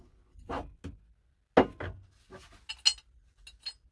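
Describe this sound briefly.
Metal parts of an old bathroom scale's inner mechanism, a tube and spring assembly, clinking and knocking against each other and the wooden workbench as they are handled and taken apart: a dozen or so separate knocks, some with a short metallic ring.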